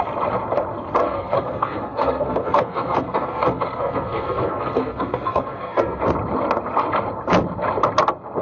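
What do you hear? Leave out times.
Water rushing and splashing along a small sailing dinghy's hull as it sails through choppy water, a steady dense wash broken by frequent sharp ticks and slaps of spray and waves.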